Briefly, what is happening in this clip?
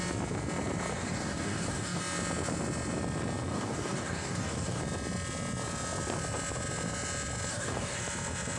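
1800cc jet ski engine running steadily under way, with water rushing past the hull.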